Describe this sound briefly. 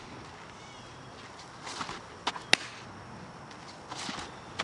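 Fastpitch softballs smacking into a catcher's leather mitt: a run of sharp pops.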